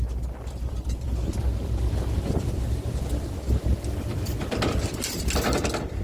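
Wind buffeting the microphone: a steady low rumble, with a few louder, hissing gusts about five to six seconds in.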